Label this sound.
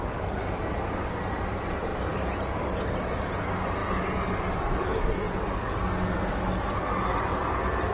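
jet engine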